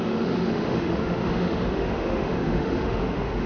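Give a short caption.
R160A subway train standing at the platform with a steady electrical hum.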